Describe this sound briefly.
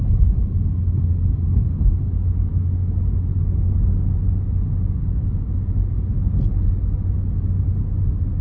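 A car driving along: a steady low rumble of engine and road noise.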